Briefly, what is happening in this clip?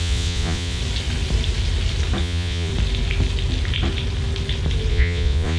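Ground spice paste frying in hot oil in a wok, a steady sizzle, with light clicks and scrapes of the spatula and spoon against the cup and pan.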